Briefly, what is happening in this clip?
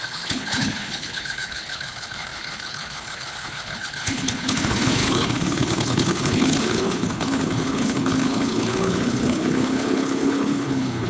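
Citroën 2CV air-cooled flat-twin engine on a scrap-built motorcycle, cold-started with a shot of starting fluid.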